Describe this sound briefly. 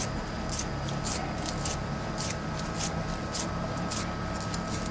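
Wooden pencil being twisted in a small handheld sharpener.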